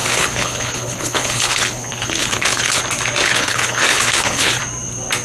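Newspaper and brown packing paper crinkling and rustling in irregular bursts as a wrapped part is unwrapped and pulled out of a cardboard box, with one sharper crackle near the end.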